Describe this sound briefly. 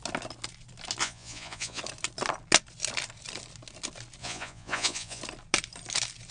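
Blocks of gym chalk crushed and snapped by hand: a dense, irregular crunching and crumbling, full of sharp cracks as the blocks break apart into powder.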